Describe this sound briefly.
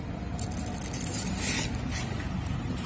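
Rustling and crackling in a cardboard box of hamster bedding of wood pellets, newspaper and dry grass, with many small scratchy clicks.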